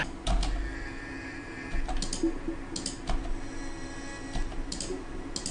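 About eight sharp computer-mouse clicks, scattered and some in quick pairs.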